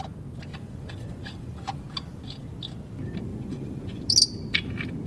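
Small metal clicks and ticks of lug nuts being handled and threaded by hand onto a field cultivator's wheel studs, with one brighter ringing metal clink a little before the end.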